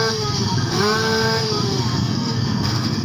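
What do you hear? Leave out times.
Small racing motorcycle engines running and revving at a drag race start line.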